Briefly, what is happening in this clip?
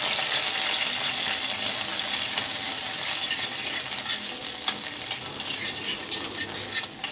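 Garlic and Schezwan chutney sizzling in hot oil in a kadai, stirred with a steel spoon that scrapes and clicks against the pan.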